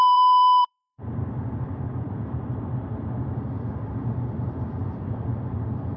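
A single steady test-tone beep, under a second long, sounding with a colour-bars transition. Then, after a short gap, a steady low rumble of a car's interior noise begins.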